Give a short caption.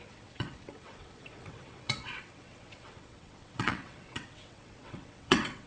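A metal spoon clinking against a glass soup bowl, about seven sharp, irregular knocks.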